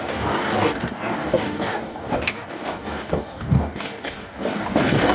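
Loose gravel and rock crunching and shifting under hands and knees as a person crawls out of a tight mine passage, with scuffing of clothing and backpack against rock, in a run of irregular crackles and scrapes.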